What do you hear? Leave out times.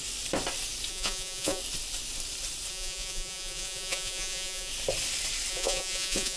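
Chicken pieces sizzling in hot oil with onion and garlic in a thin metal pot, with a steady hiss. A wooden spoon stirs them, knocking against the pot now and then.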